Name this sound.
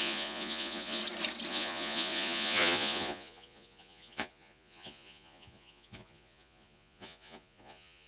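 knife chopping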